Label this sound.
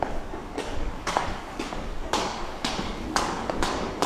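footsteps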